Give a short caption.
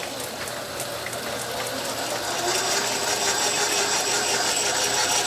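Belt-driven automatic watch-screw machine running through its cycle: a steady clatter of cams, pawls and gears with many fine ticks, over a steady tone.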